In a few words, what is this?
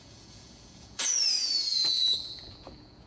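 firework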